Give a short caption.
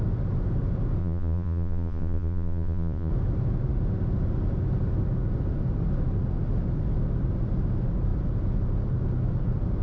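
Steady road and engine noise from a 2020 Fiat Egea (Tipo) hatchback with a 1.6-litre 120 hp diesel, cruising at motorway speed: an even low rumble that neither rises nor falls.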